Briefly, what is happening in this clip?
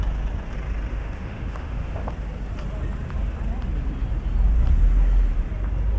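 City street ambience.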